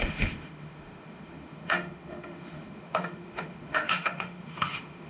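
Metal clinks and knocks as a distributor is worked down into a Dodge R5P7 V8: a quick cluster of clicks at the start, then a few single knocks a second or so apart. A faint low hum runs steadily underneath.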